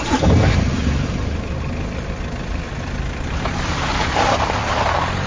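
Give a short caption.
Car engine running and accelerating away, with road noise.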